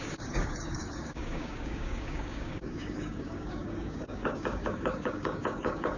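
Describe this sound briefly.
Shrimp, garlic and onion sizzling in butter in a frying pan.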